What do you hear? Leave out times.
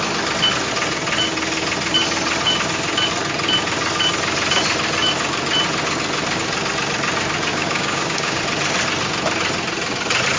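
Engine sound of a DIY model two-wheel tractor running steadily.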